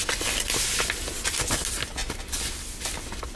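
Paper rustling and crinkling with short scuffs and clicks as a stiff mailed envelope is handled and its contents are worked out, which is hard to do; it gets quieter toward the end.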